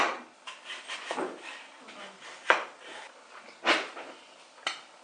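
Kitchen knife chopping peeled melon into chunks on a plastic cutting board: about six sharp knocks of the blade on the board, spaced irregularly about a second apart.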